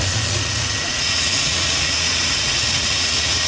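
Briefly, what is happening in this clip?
Wood lathe running with a steady hum while a hand-held turning chisel cuts into the spinning wooden spindle, a hissing scrape of the cut that comes and goes in stretches as the tool is pressed to the wood.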